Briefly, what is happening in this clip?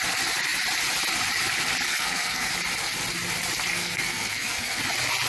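Cubes of tofu frying in hot oil in a wok: a steady sizzle with small crackles, swelling a couple of times as more pieces are dropped in with chopsticks.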